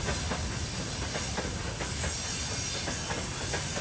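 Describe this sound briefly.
Freight train passing behind a 2TE116 diesel locomotive.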